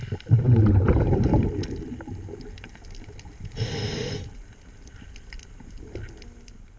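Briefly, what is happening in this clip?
A diver breathing through a regulator underwater.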